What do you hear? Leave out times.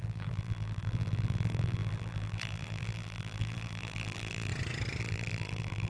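Street ambience: a steady low rumble of motorbike traffic.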